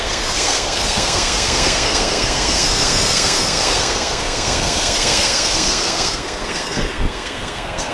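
Small waves breaking and washing over rocks, with wind buffeting the microphone as a low rumble. A brief thump about seven seconds in.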